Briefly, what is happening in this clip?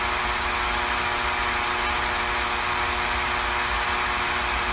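A steady buzzing hum made of many stacked tones, unchanging in pitch and level.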